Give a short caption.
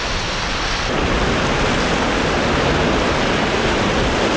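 Steady rushing noise of surf and churning water.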